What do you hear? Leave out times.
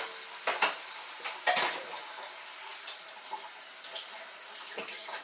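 Kitchen tap running into a stainless-steel sink while a colander is handled under it, with a few sharp knocks.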